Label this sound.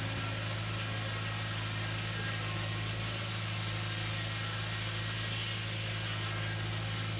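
sawmill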